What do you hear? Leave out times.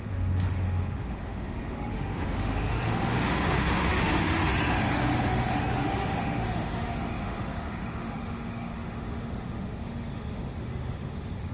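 City buses pulling away from a bus stop.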